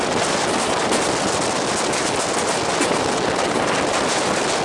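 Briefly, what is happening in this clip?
LHB passenger coach running on the rails, heard from on board: a steady rumble of wheels on track with a dense, rapid rattle.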